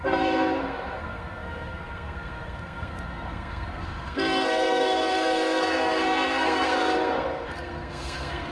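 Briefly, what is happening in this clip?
Union Pacific freight locomotives' air horn sounding several blasts at a grade crossing.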